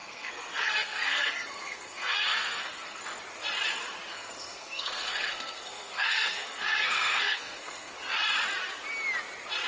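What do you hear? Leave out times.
Wild birds singing.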